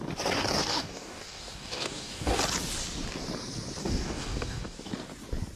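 Skis sliding and scraping over snow, with two louder hissing swells about a second and two and a half seconds in, as the edges bite in turns. Wind rushes across the microphone throughout.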